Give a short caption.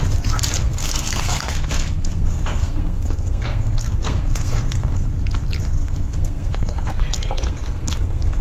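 Close-miked eating.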